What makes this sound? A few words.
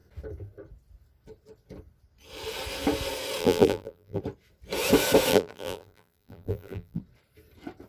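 cordless drill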